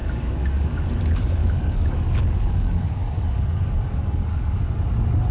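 Car driving along a road, heard from inside the cabin: a loud, steady low rumble of road and wind noise.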